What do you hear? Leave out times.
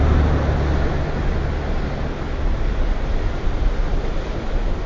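Wind buffeting the microphone over the wash of surf, with a faint drone from jet skis and an inflatable patrol boat running out on the water.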